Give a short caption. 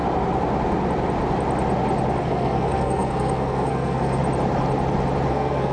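Steady road noise inside a car's cabin at highway speed.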